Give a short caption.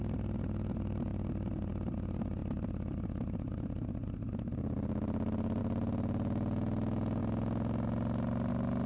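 Triumph Scrambler 1200 XC's 1200 cc parallel-twin engine on the move.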